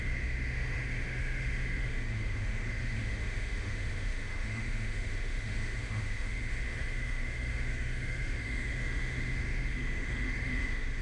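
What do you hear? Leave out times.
Street go-kart engine running under way, with heavy low rumble. Its pitch rises and falls as the kart speeds up and slows, and a steady high whine runs over it.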